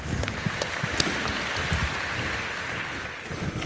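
Audience applauding, fairly faint, dying away near the end.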